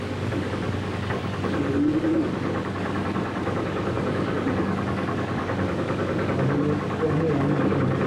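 Control-room instrument racks giving a steady electrical hum overlaid with a fast, even ticking buzz. Short muffled voices come through about two seconds in and again near the end.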